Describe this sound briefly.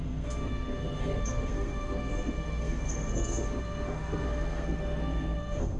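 Kyoto subway train running.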